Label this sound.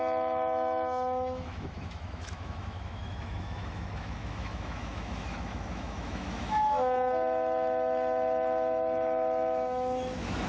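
train horn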